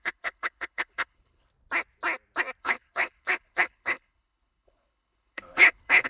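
Hunter's mallard duck call blown in evenly spaced quacks: a quick run of about six a second, then a slower series of about nine. About a second of silence follows, then a louder, faster chatter of calling near the end, to bring circling ducks in to the decoys.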